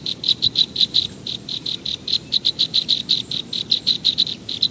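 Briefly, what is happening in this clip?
Insects chirping.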